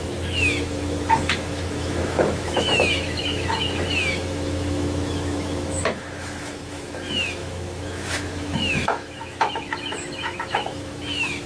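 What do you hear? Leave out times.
Small birds chirping on and off: many short, downward-slurred chirps and quick runs of repeated high notes, over a steady low hum.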